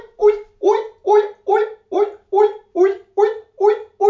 Sound effects > Human sounds and actions
Alien - Cheer 8 Oink
Alien / Weird / Other worldly or fake-culture like applauses. I should have stuck to one kind of either bops or chicks or "ayayayay" rather than making multiple different kinds, the result would have been more convincing. Also only 13 different takes is a little cheesy. I find those applause type things need around 20-30. A series of me recording multiple takes in a medium sized bedroom to fake a crowd. Clapping/talking and more original applause types, at different positions in the room. Recorded with a Rode NT5 XY pair (next to the wall) and a Tascam FR-AV2. Kind of cringe by itself and unprocessed. But with multiple takes mixed it can fake a crowd. You will find most of the takes in the pack.
Alien, alternate, applause, experimental, FR-AV2, individual, indoor, NT5, original, person, Rode, single, solo-crowd, Tascam, weird, XY